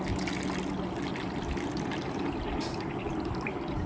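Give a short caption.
Water poured in a thin, steady stream from a copper lota into a plastic sampling bag, trickling as the bag fills with a drinking-water sample.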